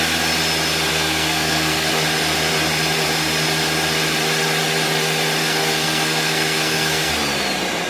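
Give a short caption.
Countertop blender running steadily at high speed, pureeing a thin jerk sauce until smooth.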